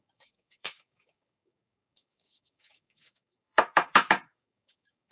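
Trading cards being handled and knocked on a tabletop: scattered light taps, then four sharp knocks in quick succession about four seconds in, and one more near the end.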